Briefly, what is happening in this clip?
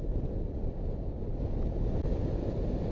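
Wind buffeting a helmet camera's microphone high on a tower, a steady low rumble throughout.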